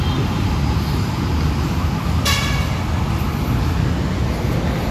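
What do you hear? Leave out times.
An emergency vehicle's siren wailing.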